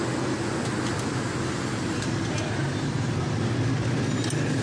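Steady low hum of a motor vehicle engine running, growing louder about four seconds in, with a few short clicks near the end.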